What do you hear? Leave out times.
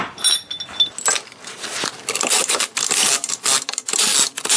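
Metal tools and parts clinking, clattering and jangling against each other on a workbench.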